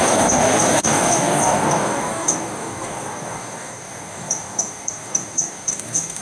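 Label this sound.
chirping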